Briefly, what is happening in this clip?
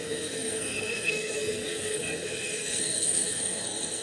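A BNSF intermodal freight train's trailer and double-stack cars rolling past on a curve: a steady rumble of wheels on rail with thin, high squealing tones from the wheels.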